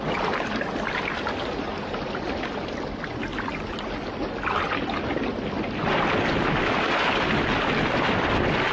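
Rushing, churning river water, a steady noisy wash that grows clearly louder about two-thirds of the way in.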